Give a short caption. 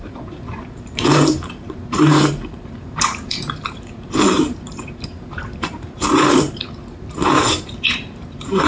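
Close-miked eating of thick udon noodles in kimchi broth.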